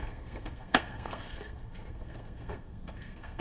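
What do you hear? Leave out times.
A cardboard trading-card hobby box and its foil packs being handled on a table: scattered taps, knocks and short rustles.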